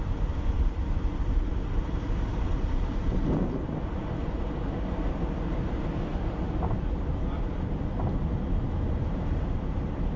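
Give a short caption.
A vehicle driving: a steady low rumble of engine and tyre noise.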